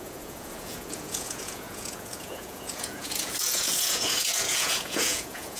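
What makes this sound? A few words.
tape measure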